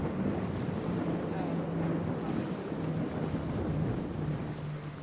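Boat engine running with a steady low drone as a boat passes through the inlet, over wind buffeting the microphone and the wash of waves.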